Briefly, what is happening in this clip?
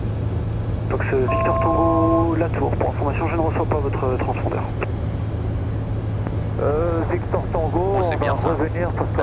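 Robin DR400 light aircraft's piston engine and propeller droning steadily in the cockpit in flight, one even low hum with no change in power.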